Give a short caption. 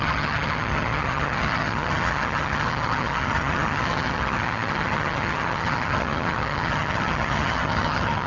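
Steady background noise with no clear event, like distant traffic or outdoor ambience.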